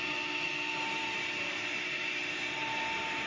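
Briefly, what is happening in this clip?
CNC router spindle cutting a wood panel.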